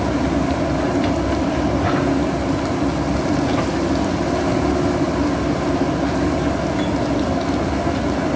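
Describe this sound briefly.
JCB backhoe loader's diesel engine running steadily under load as the backhoe digs landslide dirt, with a few sharp knocks of the bucket against rock.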